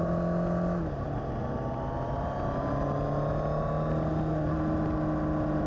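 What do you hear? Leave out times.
Yamaha FJR1300A's inline-four engine running at road speed.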